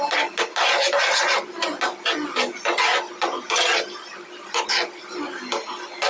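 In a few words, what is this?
ladle stirring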